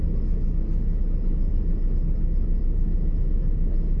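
LiAZ-5292.22 city bus under way: a steady, loud low rumble of engine and road noise, with a faint thin high whine running along with it.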